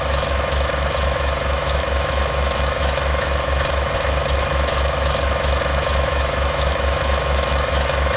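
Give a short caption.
Film projector running.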